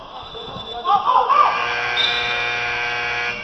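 Gymnasium scoreboard buzzer sounding one steady tone for about two seconds, starting just under one and a half seconds in and cutting off sharply. Just before it, voices shout on the court.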